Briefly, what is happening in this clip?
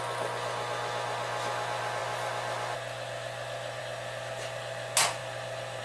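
Vacuum-forming machine's vacuum motor running: a steady hum with a whine on top.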